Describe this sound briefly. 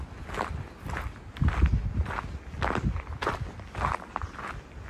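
Footsteps crunching on a dirt and gravel path at a steady walking pace, with several low rumbles in between.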